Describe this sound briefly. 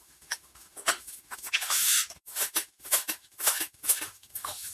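Handling sounds of plastic cleaning gear, a floor-cleaner bottle and a flat mop: a quick, uneven run of clicks, taps and squeaks.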